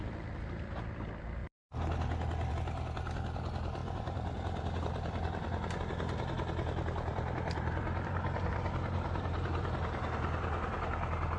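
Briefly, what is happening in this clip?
Engine running steadily at a constant low hum.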